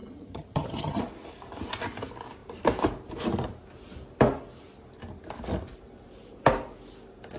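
Hard plastic and cardboard parts of the boxed camera kit being handled: several sharp knocks and clacks a second or two apart, with rubbing and scraping between them.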